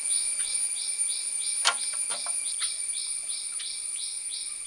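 Insects calling in a fast pulsing rhythm, about four pulses a second, over a steady high-pitched whine, with a few brief sharp clicks.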